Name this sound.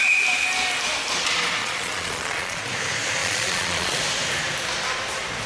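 crowd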